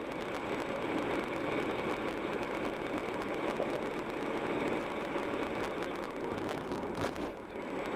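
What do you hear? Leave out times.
Steady road and tyre noise with engine hum from a car driving at a steady speed, and an occasional brief click or knock.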